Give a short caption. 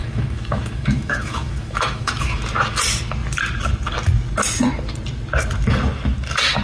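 A person biting and chewing mango pieces close to the microphone.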